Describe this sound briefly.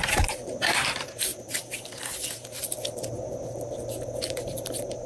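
Hands squeezing and pulling glossy slime through a clear plastic blister tray: an irregular stream of sticky clicks, pops and plastic crackles.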